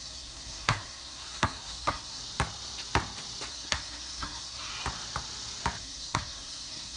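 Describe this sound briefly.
A basketball being dribbled.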